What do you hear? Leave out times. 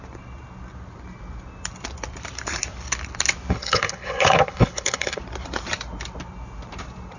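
Foil Pokémon booster pack wrapper being torn open and crinkled, with the cards inside handled.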